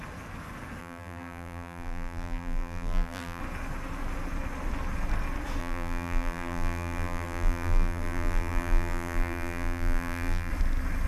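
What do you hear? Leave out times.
City street traffic with a low rumble.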